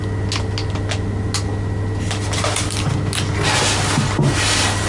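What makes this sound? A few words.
gas boiler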